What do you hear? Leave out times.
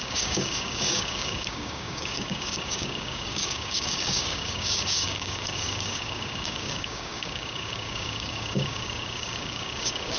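Small plastic clicks, taps and scrapes as hands handle a Hasbro Lightning Collection SPD Red Ranger action figure, fitting its toy blaster into the hip holster. The clicks are scattered and irregular through the whole stretch.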